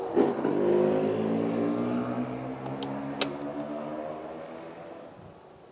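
A motor vehicle's engine running at a steady pitch, growing louder about half a second in and then fading away over the following seconds, as a vehicle drives past and off. A click sounds just before it peaks, and a brief high squeak comes midway.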